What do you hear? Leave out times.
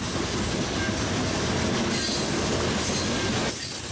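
Freight train rolling past close by: steel wheels running on the rails, with short high-pitched flange squeals coming and going.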